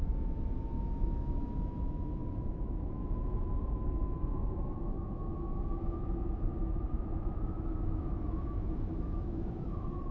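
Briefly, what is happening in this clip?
A steady low rumbling drone under a thin, whistling tone that slowly drifts up and down in pitch.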